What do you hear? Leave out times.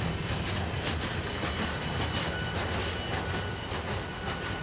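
Freight train hopper cars rolling past and away, wheels clicking over the rail joints with a rumble that fades steadily as the train recedes.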